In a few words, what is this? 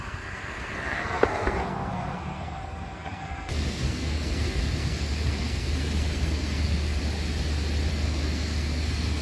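ship engine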